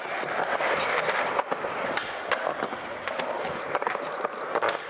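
Skateboard rolling: a steady wheel noise with scattered sharp clicks, and a louder knock at the very end.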